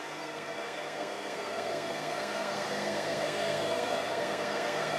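Cooling fans of several running Bitmain Antminer ASIC mining rigs: a steady high-speed whir carrying a hum of fan tones, growing gradually louder.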